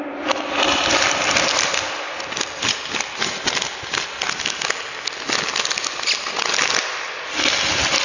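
Plastic candy bag crinkling and crackling as it is cut open with scissors, then wrapped bubble-gum pieces tumbling out of a bag onto a wooden tray near the end. A dense, uneven run of crackles and clicks.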